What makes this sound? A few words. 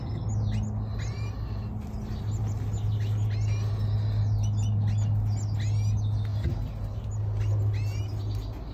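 goldfinch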